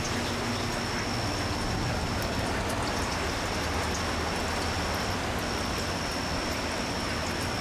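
Steady rain of a strong thunderstorm: an even, unbroken hiss that holds at one level throughout.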